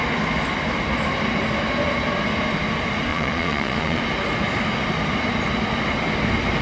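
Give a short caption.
A freight train passing.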